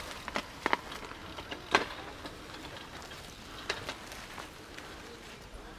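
Scattered faint ticks and crackles of dry twigs and leaves, a few irregular snaps with the sharpest about two seconds in, over a quiet outdoor hush.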